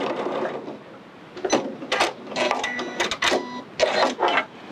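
Elna sewing machine stitching steadily, stopping about a second in, followed by a run of sharp mechanical clicks and clatters.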